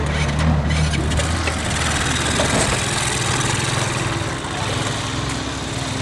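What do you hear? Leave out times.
Small ATV (quad bike) engine running at low speed as it rolls past, a steady engine hum.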